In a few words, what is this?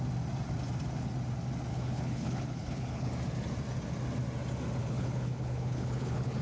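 combine harvester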